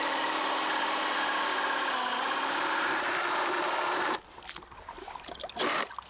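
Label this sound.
power drill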